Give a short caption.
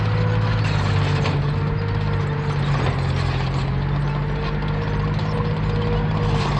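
FV4005 tank destroyer on a Centurion hull driving on its tracks: its Rolls-Royce Meteor V12 engine runs steadily under the clatter of the steel tracks, with a whine that wavers slightly in pitch.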